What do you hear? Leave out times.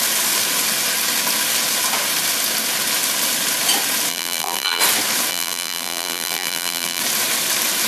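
Chicken pieces, sliced jalapeños and ginger sizzling in a nonstick frying pan.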